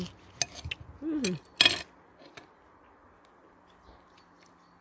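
A kitchen knife slicing through a ripe tomato on a plate, with a few sharp clicks and taps of the blade and the loudest knock about two seconds in. Two short hummed vocal sounds come in the first second and a half, then only faint handling ticks as the tomato is pulled apart by hand.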